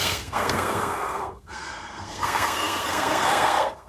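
A man breathing heavily, with a few long, noisy breaths broken by short pauses, while straining through an ab-roller rollout.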